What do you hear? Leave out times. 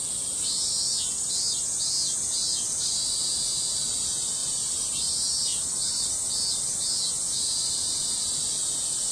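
A chorus of cicadas: a steady high-pitched drone.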